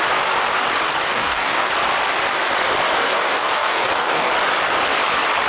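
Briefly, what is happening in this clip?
Light helicopter running loudly, its engine and rotor making a dense, steady noise.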